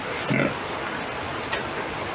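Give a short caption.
Steady microphone hiss with a few short noises from the person at the microphone.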